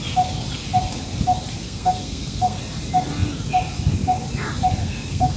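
A bird repeating a single short, low note at an even pace, nearly two a second, with a few faint higher chirps from other birds.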